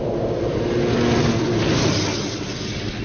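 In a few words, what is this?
snowmobile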